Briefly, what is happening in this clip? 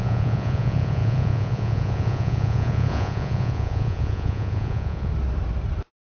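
Side-by-side UTV engine running steadily under way, a low drone heard from the open cab.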